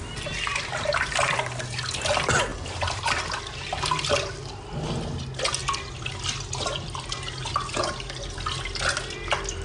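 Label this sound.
water tap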